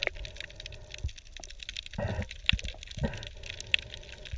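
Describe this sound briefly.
Sea water heard through an underwater camera housing: a muffled low rumble with scattered sharp clicks and crackles, and a few short louder swishes.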